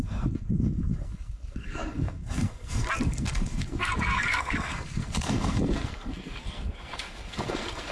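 Wind buffeting the microphone, with a hooked trout splashing and thrashing at the surface close to the boat; a brief higher-pitched sound comes about three and a half seconds in.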